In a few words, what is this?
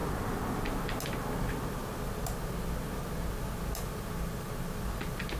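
computer clicks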